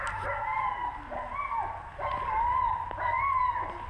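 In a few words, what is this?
wolfdog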